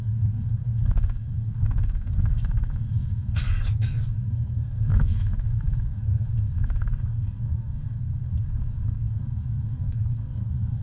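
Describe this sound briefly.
Car driving on a paved road, heard from inside the cabin: a steady low rumble of engine and road noise.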